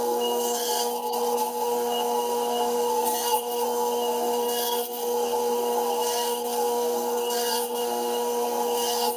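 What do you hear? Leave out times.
Table saw running steadily while the blade cuts finger-joint slots in a pine board pushed through on a box-joint sled.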